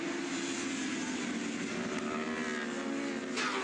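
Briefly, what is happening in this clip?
Racing superbikes' inline-four engines at full race speed, several bikes together, the pitch rising and falling with throttle and gear changes. The engine note jumps abruptly a few times where one shot cuts to another.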